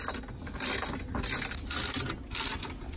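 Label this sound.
ratchet wrench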